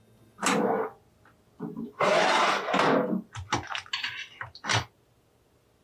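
Tableware handling on a wooden plate and tray: a short rustle, then a longer crackling scrape and a run of small knocks and clicks as a crusty bread roll and a knife are handled.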